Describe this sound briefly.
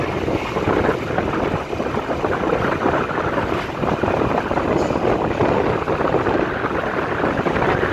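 Motorbike riding along a street with wind rushing over the microphone, its engine running under the wind noise along with the engines of nearby scooters and cars in traffic.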